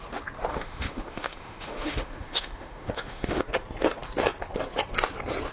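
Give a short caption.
Close-miked chewing and mouth sounds of someone eating braised spicy lamb shank meat.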